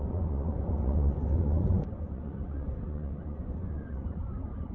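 Steady road and engine noise inside a car cabin at highway speed, a dull low rumble that drops suddenly in level about two seconds in.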